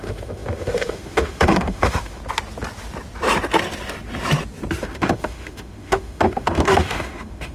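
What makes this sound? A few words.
hand tools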